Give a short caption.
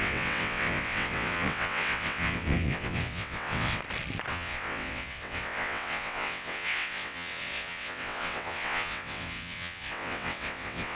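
Dense, continuous crackling of many fireworks and firecrackers going off at once, with a few deeper booms scattered through.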